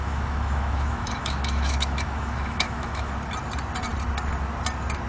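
Light, irregular metal-on-metal clicks and taps, coming in clusters with a couple of sharper clicks, as a steel lock nut is threaded and twisted onto a conduit set screw connector inside a metal electrical box.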